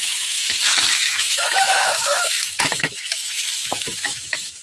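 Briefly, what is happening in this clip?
Leafy greens and garlic sizzling in oil in a stainless steel wok, stirred with a wooden spatula.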